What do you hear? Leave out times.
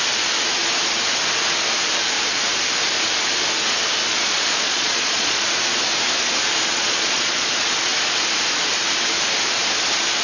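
Spark-gap Tesla coil, run from a 60 mA 12 kV neon sign transformer, firing at full power: a loud, steady rasping buzz of the spark gap and crackling arcs off the toroid.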